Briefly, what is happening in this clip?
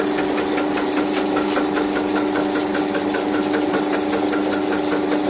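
Milling machine running steadily while a form cutter machines the teeth of a rotary table's worm wheel held in a dividing head.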